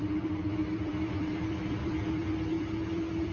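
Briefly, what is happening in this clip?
Scania DC09 five-cylinder diesel engine (310 hp) of an articulated city bus, heard from inside the bus, running steadily under load. Its drone creeps slowly upward in pitch as the bus gathers speed.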